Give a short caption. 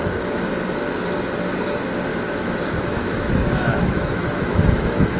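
Electric hair trimmer buzzing steadily while trimming around the ear.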